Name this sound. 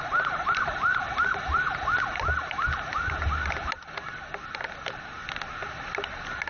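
siren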